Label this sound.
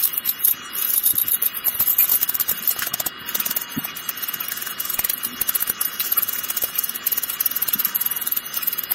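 hand tools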